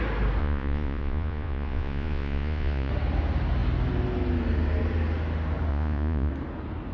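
Road traffic going by on a street, with a steady low rumble; a vehicle's engine sound rises and falls around the middle, and the rumble eases off near the end.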